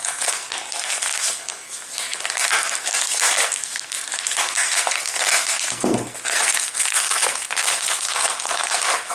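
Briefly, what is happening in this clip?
Black plastic poly mailer bag crinkling as it is handled and cut open with scissors, in several stretches of rustling with short pauses between them.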